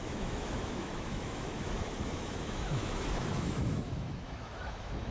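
Surf breaking and washing through the shallows around wading anglers' legs, a steady rush that eases a little near the end, with wind rumbling on the microphone.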